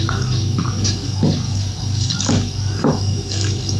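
Fingers squishing and mixing rice with crisp fried chips on a plate, with a few sharp crackles, three of them louder in the second half, over a steady low hum.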